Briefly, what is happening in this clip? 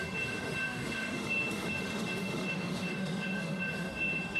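CSX business train passenger cars rolling past: a steady rumble of steel wheels on rail, with a steady high ringing tone over it.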